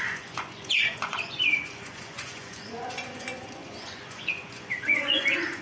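Budgerigars chirping: scattered short, high chirps, with a loud one about a second in and a busier flurry near the end.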